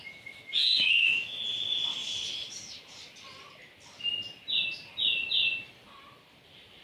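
Lovebird chirping while held in the hand for medicine drops: short high chirps, a louder call with a longer held note about a second in, then three quick chirps in a row near the end.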